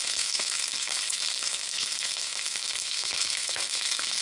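Food frying on a hot flat-top griddle: a steady sizzling hiss with frequent sharp crackling pops.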